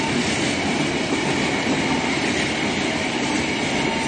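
Tank wagons of a fuel freight train rolling past close by, a steady rumble of steel wheels on the rails.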